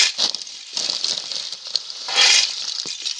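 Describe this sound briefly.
Shovel scooping and scraping through a heap of coconut-shell charcoal, the brittle pieces clinking and rattling against each other with each stroke.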